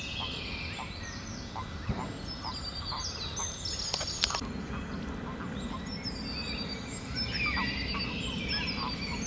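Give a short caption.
A chorus of frogs calling in bouts of rapid, high-pitched pulsed calls that swell and die away several times.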